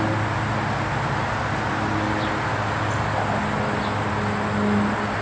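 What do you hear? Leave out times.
Cessna 208B Grand Caravan flying overhead: the steady drone of its single PT6A turboprop engine and three-bladed propeller, a low hum with a rushing hiss over it.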